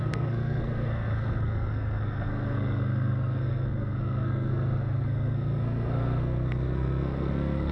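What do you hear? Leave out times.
Harley-Davidson V-twin engine running on the move, heard from the bike itself.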